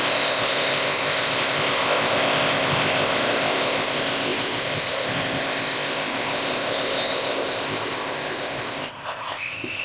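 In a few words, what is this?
quadcopter drone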